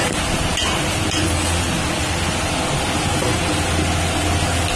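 Metal spoon scooping cooked biryani rice out of an aluminium pot, with a few light clinks of spoon against the pot in the first second and a half and one more later, over a steady hiss.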